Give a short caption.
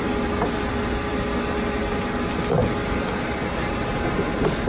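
Screw being driven by hand with a multi-bit screwdriver into a screen door crossbar fitting.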